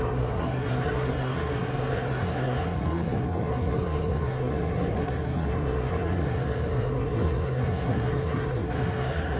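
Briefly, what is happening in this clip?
County tractor's engine running steadily under load, heard from inside the cab, with the Twose flail hedge cutter's head spinning and chopping through hedge branches.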